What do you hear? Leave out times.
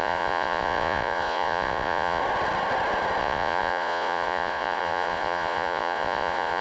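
Pressure washer jet blasting through pool water, heard underwater.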